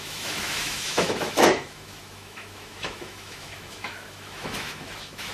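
A mattress being lifted and turned over on a wooden slatted bed frame: soft knocks and rustling of the mattress against the frame, the loudest a pair of thumps about a second in.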